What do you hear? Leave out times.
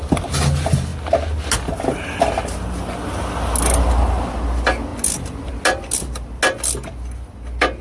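Metal hand tools clinking and scraping on a Mercedes Sprinter's manual gearbox as a 14 mm hex key and wrench are fitted to the gearbox oil plug and worked on it, many short sharp clicks over a low, uneven rumble.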